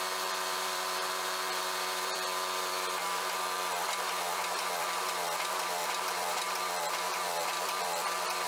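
Hydraulic forging press running, its electric motor and pump giving a steady pitched hum while the dies squeeze the hot blade, the tone wavering slightly from about four seconds in.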